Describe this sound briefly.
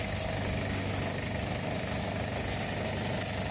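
Tractor's diesel engine running steadily while driving a wood chipper whose chute blows into a tarp-covered trailer.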